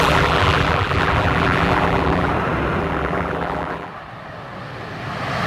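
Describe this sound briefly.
Jet noise from Sukhoi Su-34 fighter-bombers flying past, a loud, even rush of engine sound.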